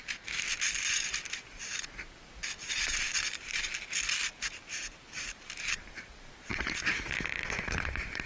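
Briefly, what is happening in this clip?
Scraping and rustling from a body-worn camera as a hiker descends a granite slab: boots on rock, clothing and handling noise, with scattered clicks.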